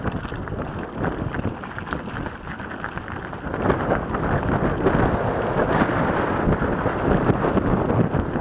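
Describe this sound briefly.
Mountain bike rolling over loose gravel singletrack: tyres crunching on stones, with sharp clicks and rattles from the bike and camera mount.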